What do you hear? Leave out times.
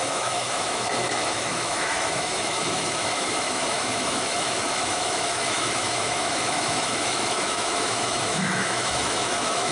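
Steady hiss of water boiling and steaming in a stainless-steel idli steamer.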